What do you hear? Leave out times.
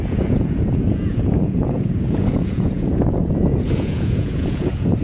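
Wind buffeting the microphone in a steady low rumble, over small waves lapping at the shore.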